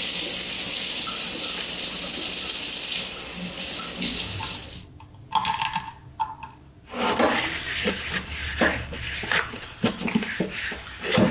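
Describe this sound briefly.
Kitchen tap running steadily into a stainless steel sink in two spells. Between them, a stainless steel bowl is scrubbed with a cloth and baking soda paste.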